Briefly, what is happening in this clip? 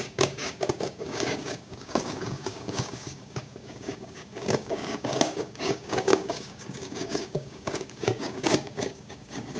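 Scissors cutting and scraping through packing tape on a cardboard shipping box: irregular snips and scratches of the blades on tape and cardboard, with the box being handled.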